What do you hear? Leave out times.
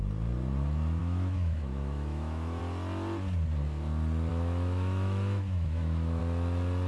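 BMW R 1250 RT's 1254 cc boxer twin on its standard exhaust, accelerating hard through the gears.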